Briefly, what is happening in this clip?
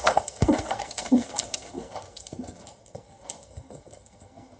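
A horse's hooves thudding on a sand arena footing in an irregular run of soft hoofbeats.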